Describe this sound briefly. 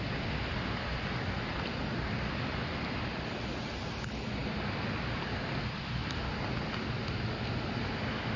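Steady rushing water noise of rain and moving water, an even loud hiss with no breaks.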